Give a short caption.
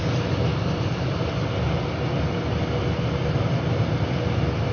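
A steady low hum of a running machine, with a faint steady tone above it.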